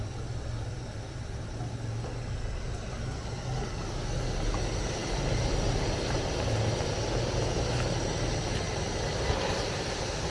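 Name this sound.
cooking pot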